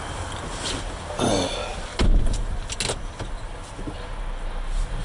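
The driver's door of a Nissan Titan pickup is slammed shut about two seconds in, with a single heavy thud that is the loudest sound here. A short rattle comes just before it, and a few light clicks follow inside the closed cab.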